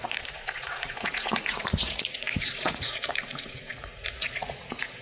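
Maltese dog chewing a piece of apple, with irregular crisp crunches. The crunching thins out near the end.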